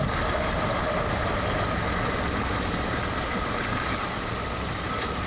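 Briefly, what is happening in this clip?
Suzuki Gixxer single-cylinder motorcycle engine running steadily while riding at road speed, mixed with wind and road noise on the rider's camera.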